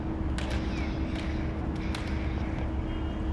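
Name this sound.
lightsaber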